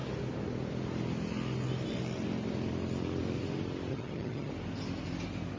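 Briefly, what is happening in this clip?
Motorcycle traffic on a multi-lane road.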